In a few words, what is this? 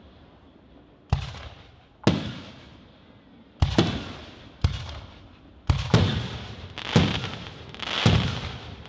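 fireworks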